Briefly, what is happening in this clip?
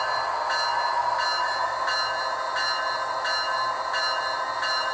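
A Rapido model Amtrak F40PH locomotive's sound decoder playing its diesel engine running.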